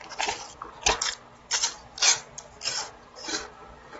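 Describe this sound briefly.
Close-up mouth sounds of a person chewing a chocolate snack: irregular crisp crunches and wet chewing clicks, with no speech.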